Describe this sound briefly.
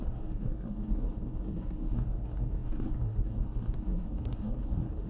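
Steady engine and road rumble heard from inside the cab of a vehicle driving along a highway.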